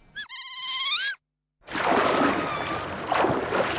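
Otters calling: a brief high squeak, then a high, warbling call with a quavering pitch that rises at its end. About one and a half seconds in, the sound changes abruptly to a loud rushing noise with faint chirps in it.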